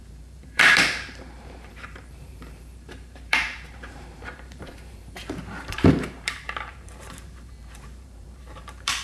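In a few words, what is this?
plastic housing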